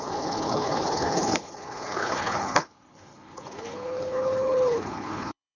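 Skateboard wheels rolling on concrete, with two sharp clacks of the board about one and a half and two and a half seconds in. Later a tone rises and falls for about a second, and the sound cuts off suddenly.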